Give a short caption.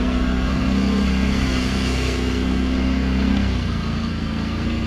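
ATV engine running while riding, its pitch stepping up and down several times as the throttle changes.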